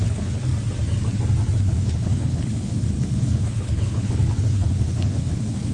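BMP-1 infantry fighting vehicle's diesel engine running with a steady low rumble.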